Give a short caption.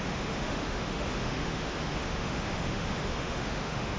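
Steady, even rushing noise with no breaks or distinct events.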